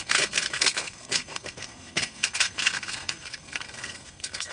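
Carbon steel knife worked by hand in quick, sharp scraping strokes against the fire kit's quartz or chaga. The strokes come in irregular runs, with a short pause just before the end.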